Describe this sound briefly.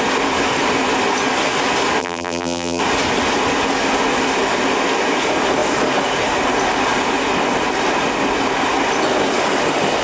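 Tobu 5700 series electric train running along the track, heard from the cab: a steady rumble of wheels on rail with a few steady humming tones.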